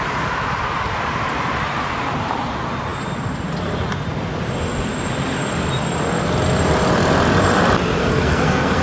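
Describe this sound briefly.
City street traffic: motor scooters and cars passing at an intersection.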